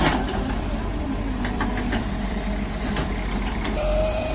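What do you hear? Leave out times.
JCB crawler excavator's diesel engine running steadily.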